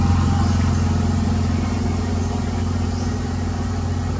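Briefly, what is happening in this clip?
A motor vehicle's engine passing by.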